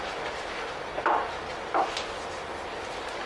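Knocks on the panel table over steady room noise: one sharp knock about a second in, then two lighter ones close together.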